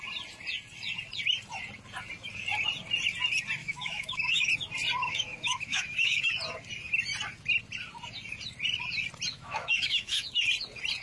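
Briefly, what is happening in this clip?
A flock of young white Muscovy ducklings peeping without pause, many quick high-pitched peeps overlapping.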